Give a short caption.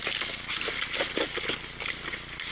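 Red deer moving about in a mud wallow: irregular wet squelches, splashes and clicks of hooves and bodies in soft, wet mud.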